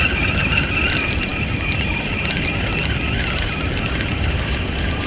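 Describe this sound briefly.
Steady high-pitched insect buzzing, with a low, even rumble underneath.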